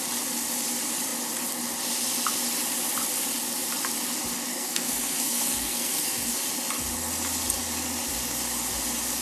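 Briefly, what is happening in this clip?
Thin-sliced beef and garlic sizzling steadily in a wok over a high flame as they are stirred, with a few light clicks.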